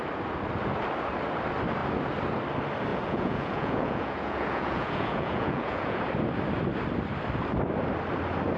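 Wind buffeting the microphone over water rushing and splashing along the hull of a Laser 2 dinghy sailing at about 9 knots. There is a single thump near the end.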